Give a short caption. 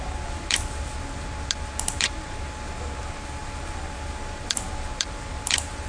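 Computer mouse button clicks, about ten short, sharp clicks spaced irregularly, some in quick pairs, over a faint low steady hum.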